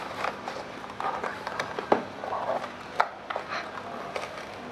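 Scattered light clicks and rustles of hands handling a cardboard packaging insert and scissors.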